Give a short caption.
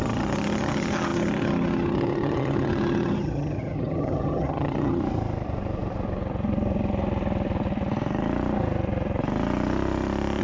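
Minibike engine revving up and easing off again and again while riding.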